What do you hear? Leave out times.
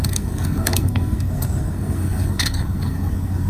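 Small, irregular metallic clicks and ticks of pliers handling a fishing hook on its line, over a steady low hum.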